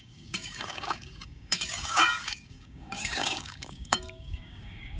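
Flat metal spatula stirring a watery potato and taro curry in a metal kadai, a series of irregular scrapes and clinks of metal on metal.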